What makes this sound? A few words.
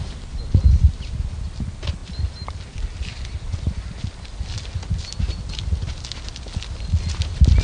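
footsteps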